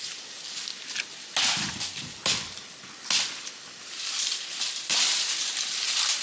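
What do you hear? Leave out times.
Dry fallen leaves and brush rustling and crunching as someone works in undergrowth by hand, with about seven sharp snaps or knocks at irregular intervals.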